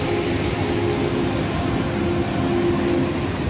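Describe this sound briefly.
A mountain river in flood, swollen by a cloudburst upstream: a loud, steady rushing roar of fast, muddy water.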